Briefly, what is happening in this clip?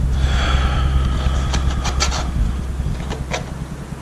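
Utility knife blade scraping and cutting along the edge of a football boot's coated soleplate, with irregular scratchy clicks as it works through the tough material.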